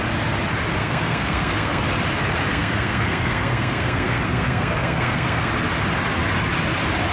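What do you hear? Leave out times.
Steady background din of a large, echoey indoor concourse: an even rushing noise with a low hum underneath, unchanging throughout.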